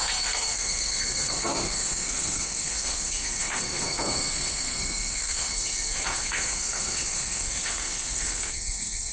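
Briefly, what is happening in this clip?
Water dripping into water.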